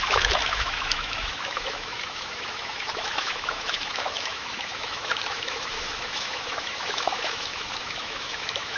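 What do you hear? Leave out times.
Shallow stream running over rocks, with small splashes as hands wash food in the water.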